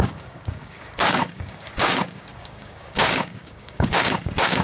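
Semi-automatic rifle fired five times in a practical-shooting stage, each a loud sharp crack with a short echo, spaced about half a second to a second apart. Fainter pops come in between.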